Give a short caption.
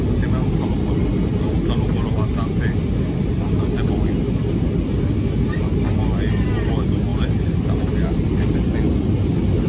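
Steady, loud rumble of a jet airliner's cabin in flight: engine and airflow noise, with a voice faintly heard over it.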